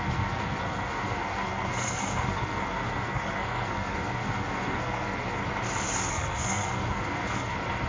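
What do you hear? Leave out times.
Steady engine hum of an idling vehicle.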